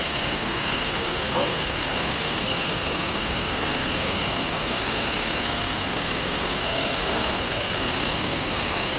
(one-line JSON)
{"title": "Chazotte, Arlebosc, France - Arlebosc - Ambiance estivale nocturne", "date": "2009-07-24 21:50:00", "description": "Arlebosc - Ardèche\nAmbiance estivale nocturne", "latitude": "45.04", "longitude": "4.66", "altitude": "413", "timezone": "Europe/Paris"}